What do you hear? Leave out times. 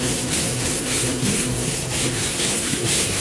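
Whiteboard duster wiping marker writing off a whiteboard: a faint hiss of repeated back-and-forth rubbing strokes.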